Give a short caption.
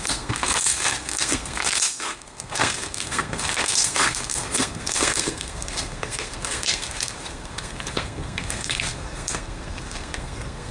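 Hands kneading and squeezing thick slime, air bubbles in it popping in runs of short, sharp squishes.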